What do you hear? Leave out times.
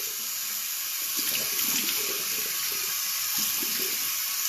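Tap running steadily into a sink, with irregular splashing as water is scooped up by hand onto the face to rinse off facial cleanser.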